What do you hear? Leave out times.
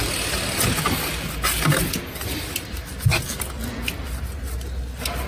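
Scattered metal clinks and knocks of hand tools working on the underside of a car.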